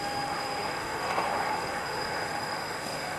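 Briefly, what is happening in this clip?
Train passing on the railway: a steady rolling noise that slowly fades.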